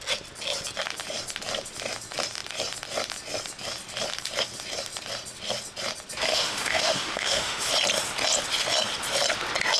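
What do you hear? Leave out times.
Matta rice dry-roasting in a metal pan over a wood fire, stirred with a wooden spatula.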